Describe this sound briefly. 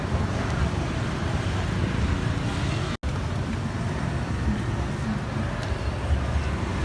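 Busy street traffic: cars and motorbikes running past in a steady low rumble.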